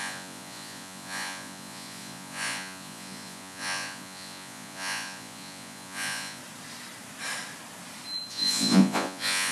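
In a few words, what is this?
breathing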